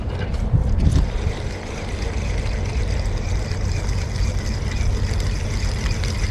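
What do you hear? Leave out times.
Wind buffeting the microphone.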